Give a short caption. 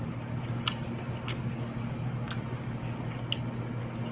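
Eating a cooked tilapia by hand: soft wet squishes and a few sharp clicks and smacks as fingers pick at the fish and bring it to the mouth, over a steady low hum.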